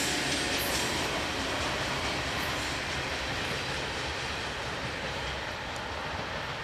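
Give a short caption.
Freight train cars rolling along the rails with a steady rumble and rattle of wheels on track, easing off gradually as the train moves away.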